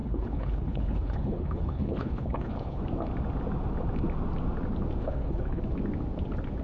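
A pan of chicken caldereta simmering, its thick tomato and coconut-milk sauce bubbling with many small irregular pops over a low steady rumble.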